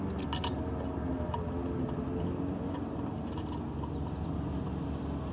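A few light clicks as brass refrigerant hose fittings are handled on a manifold gauge set, within the first second or so, then a steady faint outdoor hiss.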